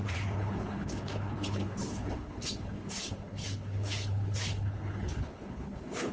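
Shuffling, rustling handling noise: a run of short soft swishes, about two a second, over a steady low hum that drops away for about a second near the end.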